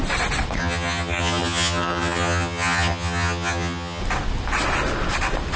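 Red pencil scratching on lined notebook paper as numbers are written down, a quick run of short, faint strokes.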